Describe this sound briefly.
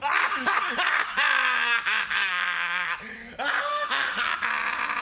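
A man's acted drunken laughter and cries.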